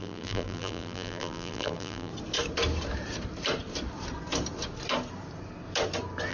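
About a dozen sharp, irregular clicks and taps from hands unfastening and handling parts inside a desktop PC case.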